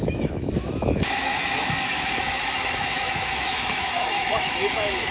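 Voices of people chatting, cut off about a second in by a passenger train running past, a steady rumble with a whine held on two pitches.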